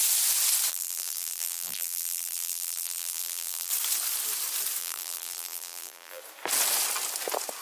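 Dry leaves rustling loudly in the trees as a shower of them comes loose and falls, in three sudden surges (at the start, about one and a half seconds in, and near the end), each dying away gradually.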